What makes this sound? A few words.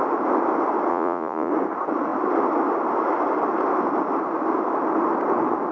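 wind and water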